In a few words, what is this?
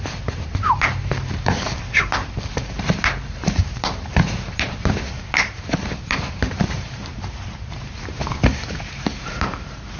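chiropractic adjustment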